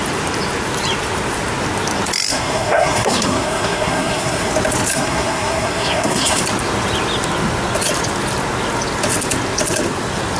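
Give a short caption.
Eurasian magpie pecking at a wooden bird feeder.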